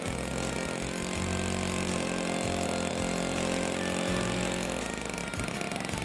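A 40cc MVVS two-stroke petrol engine in a large RC model plane runs on the ground with its propeller spinning, in a ground run before flight. It runs a little harder, then eases back about five seconds in.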